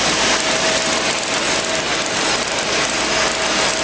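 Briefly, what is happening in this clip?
Automatic packaging machinery running: a steady mechanical running noise with a thin, steady whine that fades in and out.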